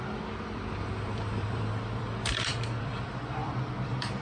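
Sharp plastic clicks and cracks as a pen is broken apart by hand to get at its ink: a quick cluster about two and a half seconds in, then two single clicks near the end, over a low steady hum.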